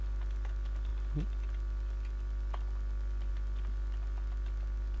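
Computer keyboard keys being typed, faint irregular clicks, over a steady low electrical hum that is the loudest thing heard.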